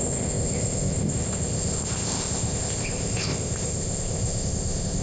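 Steady, unbroken high-pitched insect chorus, with a low background rumble beneath it.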